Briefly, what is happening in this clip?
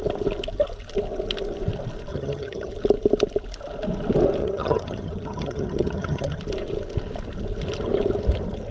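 Muffled underwater sound of water moving around a submerged action camera: a low, steady rumbling and gurgling with many small ticks and clicks.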